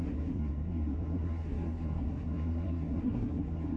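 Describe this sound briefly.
Steady wind rush and road rumble on a bicycle-mounted camera's microphone while riding at time-trial speed.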